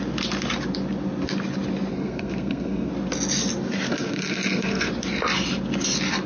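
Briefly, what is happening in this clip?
A small toy-accessory packet being handled and torn open by hand.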